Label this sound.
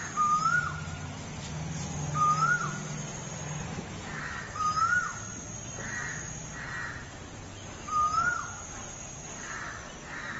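bird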